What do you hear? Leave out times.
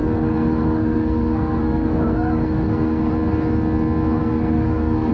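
Steady cabin drone of a Boeing 737-800 in the climb after takeoff, heard inside the cabin: the rush of its CFM56 jet engines and the airflow, with a few steady hum tones over a constant rumble.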